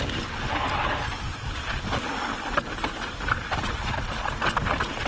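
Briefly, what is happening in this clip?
Mountain bike descending a dry, loose dirt and rock trail: tyres rolling and crunching over the dirt with frequent small knocks and rattles from the bike, under a steady low rumble of wind on the microphone.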